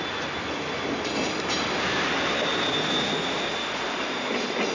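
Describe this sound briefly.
Stadler GTW 2/6 diesel railcar approaching and running past.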